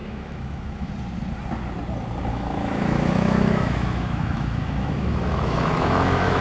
in the railroad crossing, Bird call, Traffic sound, The train passes by
Zoom H2n MS+ XY